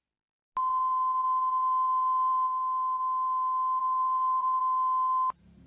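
Videotape line-up tone: a steady 1 kHz sine reference tone accompanying colour bars at the head of the tape. It starts about half a second in, holds at one pitch and level, and cuts off suddenly near the end, leaving a faint low hum.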